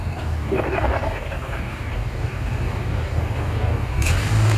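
A steady low hum, with a short rush of noise near the end.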